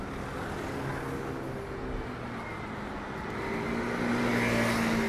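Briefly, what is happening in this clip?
Street traffic.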